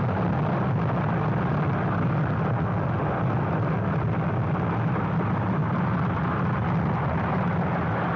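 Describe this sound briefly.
V-2 ballistic missile's liquid-fuelled rocket engine at liftoff.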